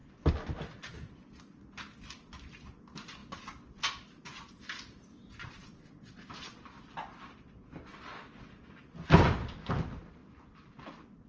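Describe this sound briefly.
Cardboard packing being pulled and folded off a steel-framed shipping crate: a steady run of crackles, scrapes and knocks.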